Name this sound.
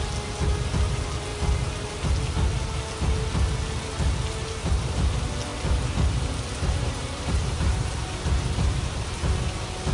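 rain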